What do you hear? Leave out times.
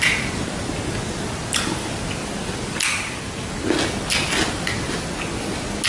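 Close-miked eating sounds.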